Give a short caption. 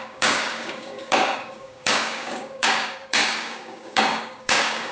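Ball-peen hammer striking a square steel bar to tap a groove into sheet steel clamped in a bead-forming jig, each blow ringing briefly.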